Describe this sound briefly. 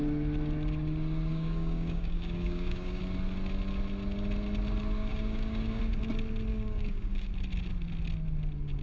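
Volkswagen Golf R's turbocharged four-cylinder engine heard from inside the cabin under hard track driving, over steady tyre and wind noise.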